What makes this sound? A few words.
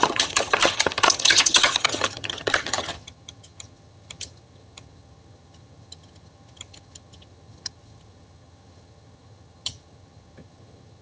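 plastic bag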